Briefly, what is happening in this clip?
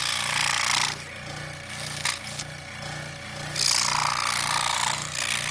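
Delta scroll saw running steadily, with louder rasping stretches as its blade cuts through cardboard.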